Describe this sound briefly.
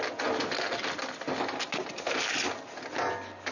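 Irregular crunching and rustling as a washer's corrugated drain hose, clogged with ice, is worked loose by hand over plastic sheeting.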